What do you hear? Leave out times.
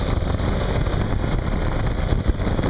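Small moped engine running on the move, mixed with heavy wind rush on the microphone.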